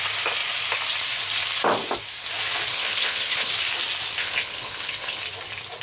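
Fresh curry leaves and whole spice seeds crackling and sizzling in hot rapeseed oil in a wok, stirred with a wooden spoon. There is a single knock about one and a half seconds in, and the sizzle slowly dies down toward the end as the leaves fry off.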